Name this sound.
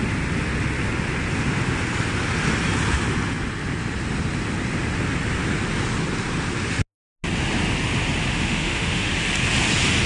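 ocean waves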